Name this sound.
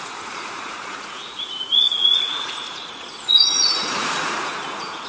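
birds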